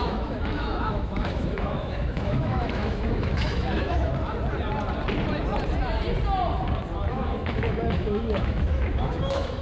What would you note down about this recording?
sporthalle am frühen nachmittag, vorbereitung auf das spiel, inline skater hockey warmschiessen, soundmap nrw: social ambiences, topographic field recordings